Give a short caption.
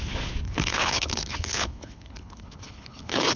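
Zippers being pulled open and shut on camping bags, in short rasping strokes, with gear and a plastic bag rustling as they are packed.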